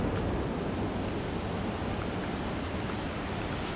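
Wind noise on the microphone over a steady rush of surf from the nearby shore.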